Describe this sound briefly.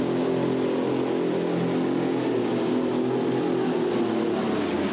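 A John Deere pulling tractor's engine running flat out as it drags the weight sled, loud and steady.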